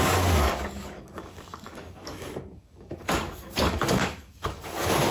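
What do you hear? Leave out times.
A cardboard toy-blaster box being handled and opened: scattered knocks and thunks.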